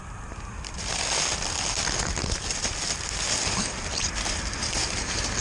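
Close rustling and crackling as a cat moves about with a camera strapped to it, with a cluster of louder crackles about two seconds in.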